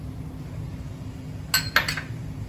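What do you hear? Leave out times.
A spoon and small glass bowls clinking on a kitchen countertop.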